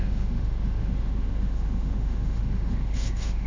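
Heavy motorhome's engine running with a steady low drone. A couple of short high chirps cut in a little over two and a half seconds in.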